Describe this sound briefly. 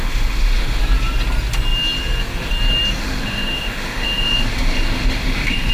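Tractor engine running steadily under way, heard from inside the cab.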